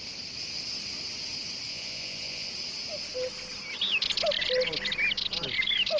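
Steady high-pitched insect drone. About three and a half seconds in it gives way to small birds chirping and twittering, while a short low note repeats three times, about every second and a half.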